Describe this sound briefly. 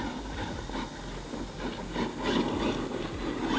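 Losi LMT King Sling RC mega truck driving on loose gravel: its electric motor whines, rising in pitch a couple of times as it accelerates early on, over the scrabble of the tyres on the stones.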